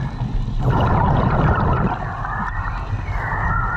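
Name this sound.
diver breathing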